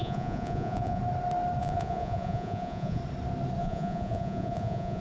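Class 485 electric multiple unit heard on board at about 80 km/h while slowing down: a low running rumble with a steady high whine over it, and a few sharp clicks scattered through.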